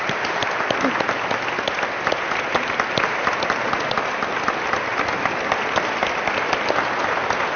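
A large audience applauding steadily, a dense wash of many hands clapping at once.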